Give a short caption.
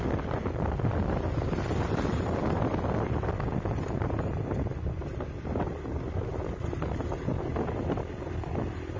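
Wind buffeting the microphone of a moving vehicle, over the steady drone of its engine.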